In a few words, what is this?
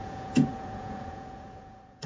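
clock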